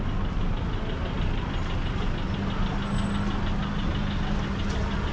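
A motor vehicle engine idling close by, a steady low hum with a fast, even ticking, amid street traffic.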